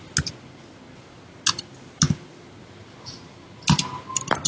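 Computer keyboard keys being typed: a few single taps spaced well apart, then a quicker run of keystrokes near the end.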